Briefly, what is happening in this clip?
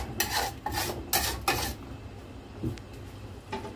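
Metal spatula scraping and clanking against a stainless steel wok as a saucy seafood stir-fry is stirred, with a steady low hum underneath.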